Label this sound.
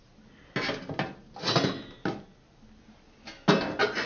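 wood stove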